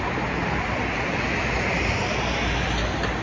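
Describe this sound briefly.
Steady city road traffic.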